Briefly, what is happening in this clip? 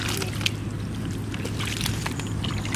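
Squelching and splashing in wet mud and shallow water, with many short wet smacks, as hands, feet and a plastic basket work through a muddy puddle.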